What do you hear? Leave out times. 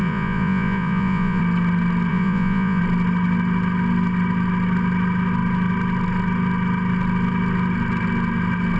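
Motorcycle engine running steadily at cruising speed, with wind rush, heard from behind the windshield.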